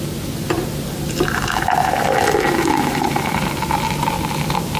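Frothed milk poured from a stainless steel frothing jug into a tall glass: a faint pouring sound from about one and a half seconds in to near the end.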